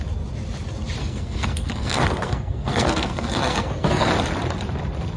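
Rustling and crinkling of a greenhouse's plastic cover being handled, in irregular bursts, over a steady low rumble.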